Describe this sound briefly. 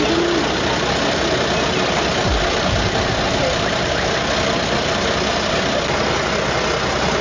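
A vehicle engine running steadily, with faint voices over it.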